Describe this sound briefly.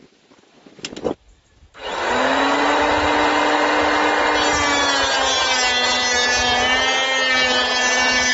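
A few light knocks.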